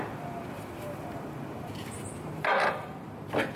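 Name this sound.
CV axle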